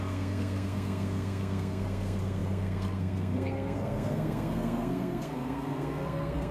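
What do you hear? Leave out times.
Car engine heard from inside the cabin.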